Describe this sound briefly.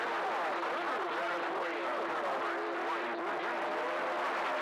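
CB radio receiving skip on channel 28: several garbled voices talking over one another through static.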